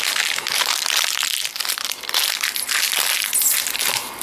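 Food packaging crinkling and rustling in the hands: a dense run of irregular crackles that eases off near the end. This is the handling of the seasoning sachet and paper fries bag while gulai seasoning powder is added to shaker fries.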